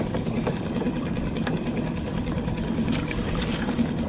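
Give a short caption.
Small boat outboard motor idling steadily, with a few light clicks over it.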